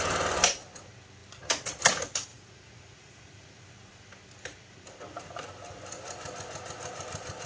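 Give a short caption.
Brother PQ1500S straight-stitch sewing machine sewing quilting lines through a thick layered cloth pad, in short runs that start and stop.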